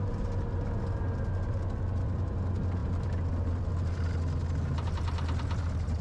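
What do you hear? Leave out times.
Cessna 182's six-cylinder piston engine and propeller droning at low power, heard inside the cabin through landing and rollout.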